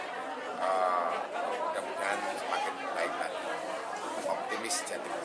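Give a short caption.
Speech: a man talking, with the chatter of many voices behind him.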